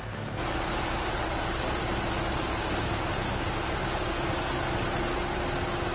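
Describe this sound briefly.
Heavy machinery running steadily: the diesel engines of a self-propelled wood chipper and a tractor, as the chipper's high-tip bin unloads wood chips into the tractor's trailer.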